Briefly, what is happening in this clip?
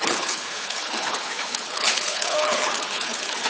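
KT-350 biscuit flow-wrap packaging machine running: a dense crackling clatter from its conveyor and plastic wrapping film, with irregular sharp clicks.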